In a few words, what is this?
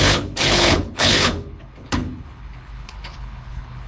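power driver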